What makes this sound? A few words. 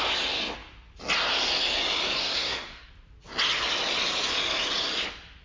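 spray foam can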